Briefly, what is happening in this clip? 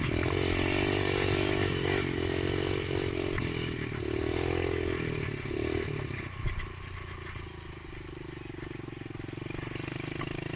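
Kawasaki KLX110 pit bike's small air-cooled four-stroke single-cylinder engine running while ridden, revving up and down.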